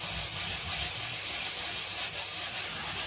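Sanding sponge rubbed back and forth over dried spackle patches on drywall, a continuous scratchy hiss as the patches are sanded flush with the wall.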